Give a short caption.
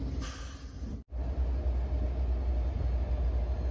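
A set of Norfolk Southern diesel-electric locomotives passing at close range and pulling away: a heavy engine drone with the rumble of wheels on rail.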